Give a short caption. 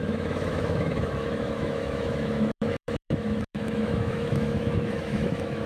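A small motorboat's engine running steadily at cruising speed.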